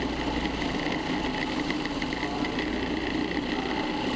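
Electric food processor motor running steadily with a continuous hum, churning a thick, sticky pecan and sunflower-seed mixture.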